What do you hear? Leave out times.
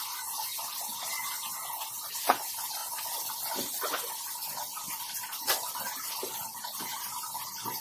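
Wet, soapy washing sounds as a Shih Tzu puppy's lathered coat is scrubbed by hand in a shallow tub of water, over a steady hiss. There are a few sharp knocks.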